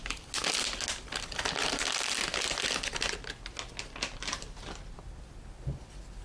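Squishy-toy packaging crinkling and tearing as it is opened, dense rustling for about five seconds, then quieter with two soft knocks near the end.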